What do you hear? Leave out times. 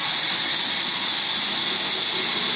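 Sawmill band saw running and cutting wood: a loud, steady high hiss, with four sharp knocks along the way.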